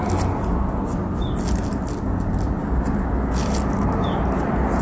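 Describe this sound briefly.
Steady low room hum with faint, scattered small clicks and ticks.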